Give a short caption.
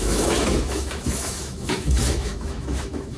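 A cardboard shipping box being slit open with a blade along its tape.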